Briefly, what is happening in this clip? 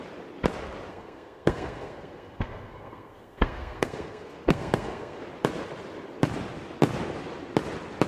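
Aerial firework shells bursting: a deep bang dying away.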